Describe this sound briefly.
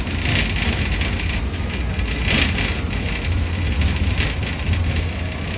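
MUV tram heard from inside its saloon while running on the rails: a steady low rumble from the wheels and running gear with scattered clicks and knocks, slowly getting louder as it gathers speed.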